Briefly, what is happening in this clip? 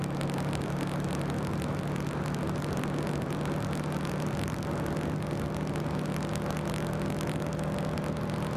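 Buell XB9SX's air-cooled V-twin engine running steadily at road speed.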